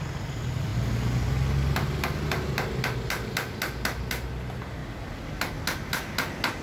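Rapid, evenly spaced sharp taps from a hand tool working on a car roof-rail bracket, about four a second, pausing for about a second midway. A low rumble underlies the first half.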